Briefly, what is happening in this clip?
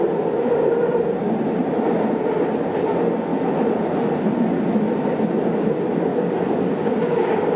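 Tram running along the track: a steady noise of wheels on rails, with a few faint clicks here and there.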